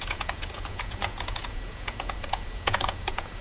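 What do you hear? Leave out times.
Typing on a computer keyboard: quick, irregular keystroke clicks.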